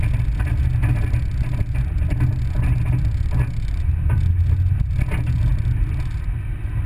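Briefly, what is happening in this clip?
Vehicle driving slowly on a gravel road: a steady low rumble of engine and tyres.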